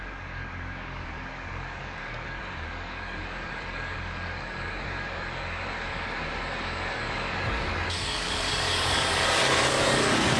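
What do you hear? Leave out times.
Mazda pickup truck engine running as it drives through deep snow, growing louder as it approaches.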